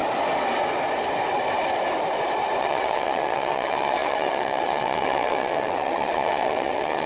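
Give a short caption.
Steam locomotive and its passenger coaches approaching and running past at speed. The sound builds steadily.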